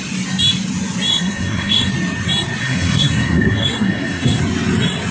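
Kubota DC-93 combine harvester's diesel engine and threshing machinery running steadily in the distance, a low rumble. A short high chirp repeats about every two-thirds of a second over it.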